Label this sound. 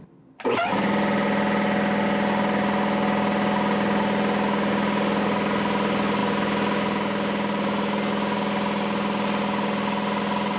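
air compressor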